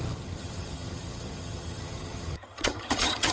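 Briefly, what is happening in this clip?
VHS tape playback noise.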